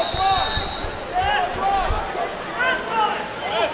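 Scattered shouts and calls from several voices around a water polo game, overlapping at different pitches, with a few low thumps in the first two seconds.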